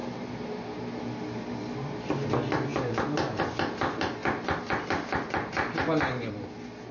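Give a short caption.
A kitchen knife slicing onions on a wooden cutting board.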